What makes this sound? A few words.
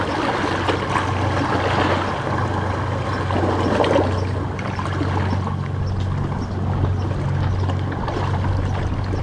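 sea waves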